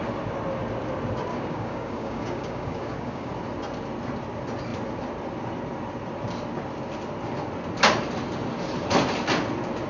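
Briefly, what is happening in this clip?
Tram interior.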